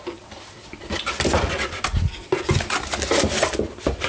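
Cardboard box and its foam insert being handled: irregular rustling and scraping with a few sharp knocks and clicks, starting about a second in.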